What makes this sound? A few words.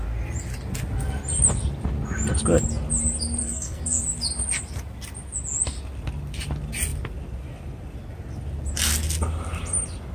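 birds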